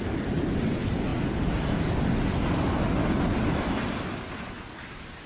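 Shower water running and splashing onto skin and a tiled floor, as a steady rushing noise that grows quieter about four and a half seconds in.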